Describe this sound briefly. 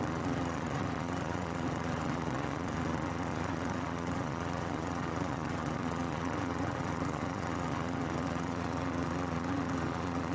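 McCulloch rotary lawn mower's Briggs & Stratton 450-series single-cylinder petrol engine, running at a steady speed just after being pull-started.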